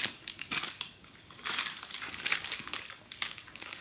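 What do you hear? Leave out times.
Packaging wrap crinkling and rustling in the hands as a small plastic model part is unwrapped, in irregular crackles.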